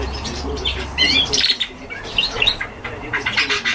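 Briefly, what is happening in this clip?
Eurasian tree sparrow chirping: short, sharp notes repeated in quick clusters.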